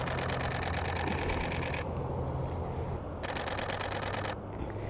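Camera shutter firing in high-speed continuous mode: two bursts of rapid, evenly spaced clicks, a long one of about two seconds and then a shorter one of about a second.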